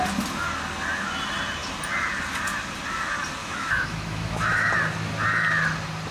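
Crows cawing, a string of short caws one after another, the last two the loudest.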